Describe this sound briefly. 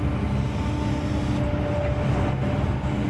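Diesel engine and hydraulic system of a 20-ton-class excavator running steadily under load, with a whine that swells and fades as the boom and bucket move. Several sharp cracks come through as the bucket chops and breaks up an old oil palm trunk for replanting.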